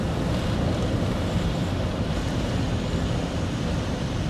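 Steady noise of airflow rushing past the cockpit and canopy of a Schweizer two-seat glider sliding in low over grass to land, heaviest in its low end.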